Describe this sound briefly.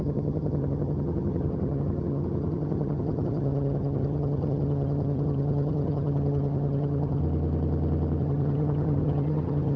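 2011 Mustang GT's 5.0-litre Coyote V8 through its stock exhaust with the mufflers deleted, catching and flaring at start-up.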